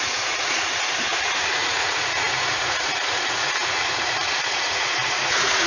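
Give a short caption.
Mixed vegetables sizzling steadily in hot oil in a kadai while being stir-fried, with a spatula stirring through them now and then.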